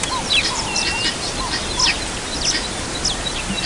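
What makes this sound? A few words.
bird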